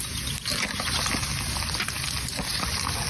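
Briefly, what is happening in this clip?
Battered pieces deep-frying in a large metal pan of hot oil: steady sizzling and crackling, with frequent short clicks of metal tongs and fork against the pan.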